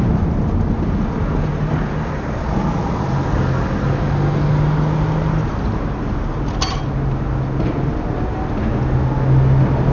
Berlin: Vermessungspunkt Friedelstraße / Maybachufer - Klangvermessung Kreuzkölln ::: 06.12.2011 ::: 15:41
Berlin, Germany, 6 December 2011, 15:41